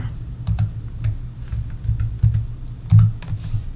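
A dozen or so light, irregular clicks from a computer keyboard and mouse while the software is worked, the loudest about three seconds in, over a low steady hum.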